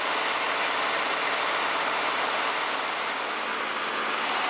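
Steady cabin drone of a Cessna 210D in flight: its six-cylinder piston engine and propeller running at a constant setting, with airflow noise over the airframe. Loud and unchanging.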